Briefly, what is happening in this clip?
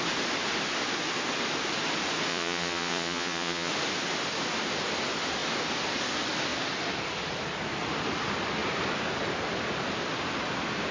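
Steady loud rushing of a fast mountain river's white water.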